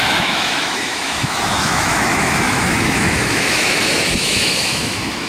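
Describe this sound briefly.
Ocean surf washing onto the beach, with wind buffeting the microphone.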